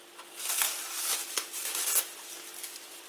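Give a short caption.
Plastic cling film being peeled off a glass bowl.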